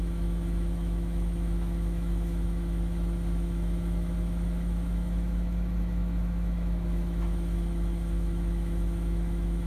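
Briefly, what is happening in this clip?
Orion VII OG diesel-electric hybrid transit bus idling while stopped, a loud steady low rumble with a constant droning hum.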